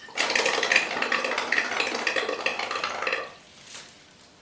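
Wine glugging out of an upturned bottle as it is chugged from the neck, a gulping, bubbling rush lasting about three seconds that stops abruptly.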